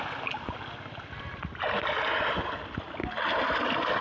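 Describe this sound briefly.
Water splashing in a river.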